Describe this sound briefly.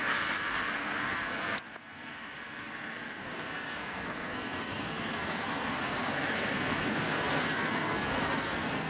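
Road traffic passing on the adjacent road.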